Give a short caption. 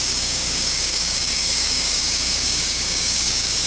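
Airbus A400M Atlas's four Europrop TP400-D6 turboprop engines and eight-bladed propellers running at taxi power as the aircraft rolls past. The sound is a steady, loud hissing whine with a low hum underneath.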